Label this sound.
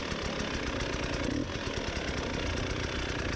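motorcycle engine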